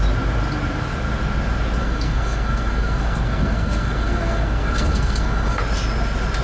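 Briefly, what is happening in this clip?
Bus engine running with a steady low rumble, heard from inside the cabin as the bus creeps along a ferry's vehicle deck, with a thin steady high whine and scattered light ticks and rattles.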